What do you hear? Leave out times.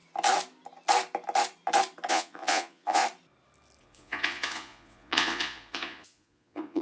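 Metal hardware being handled: clinks, knocks and rattles of bolts, washers and aluminium brackets as a motor is fitted and bolted down.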